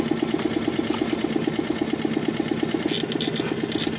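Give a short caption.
Small boat outboard motor running steadily at low trolling speed, an even pulsing hum, with a few brief clicks over it.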